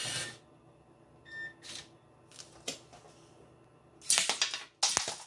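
Plastic LEGO Mindstorms MVP robot mechanism clicking and clattering as it moves, with a few scattered clicks and then a loud cluster of sharp clicks and rattles about four to five seconds in.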